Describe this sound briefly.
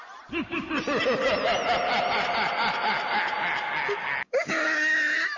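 Laughter.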